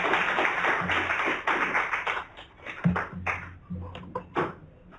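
Audience applauding. The applause thins out to a few scattered claps about three seconds in and stops near the end.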